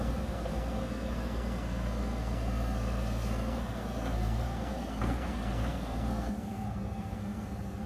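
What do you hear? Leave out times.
DISD SD300N wheel loader's diesel engine idling steadily, with a few short sharp clicks.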